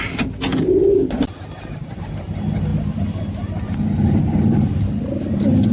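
Domestic pigeons cooing, a low wavering coo that repeats through the second half. At the very start comes a short scraping rustle of a board being set on the nest shelf.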